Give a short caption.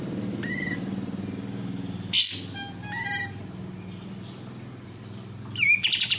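Olive-winged bulbul (kapas tembak) calling.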